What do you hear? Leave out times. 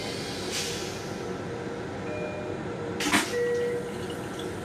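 Steady running rumble of a Metro-North M7 railcar heard inside its restroom.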